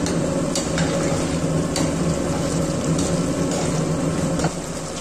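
Steel ladle stirring raw-papaya pickle as it cooks in thick sugar syrup in a stainless-steel saucepan: a steady sizzle with several clinks of the ladle against the pan. The syrup is being cooked down on a low flame to drive off the last of the water so the pickle keeps.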